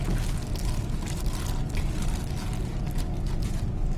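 A plastic-gloved hand kneading and tossing cockles and shredded radish in a red pepper dressing in a plastic bowl: a steady run of crinkling from the disposable glove, with soft rustling of the wet, dressed food.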